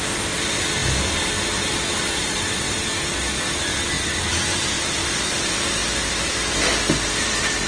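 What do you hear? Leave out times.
High-temperature steam vapour hissing steadily from a cleaning wand inside an oak wine barrel.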